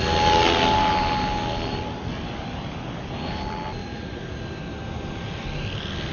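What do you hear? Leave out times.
E-Razor 450 electric RC helicopter in flight.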